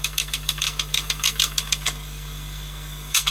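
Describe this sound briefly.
Teac CX210 cassette deck's tape mechanism running with a cassette loaded, over a steady low hum.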